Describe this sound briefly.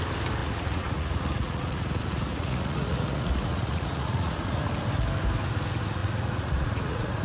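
Vehicle driving through shallow floodwater on a street.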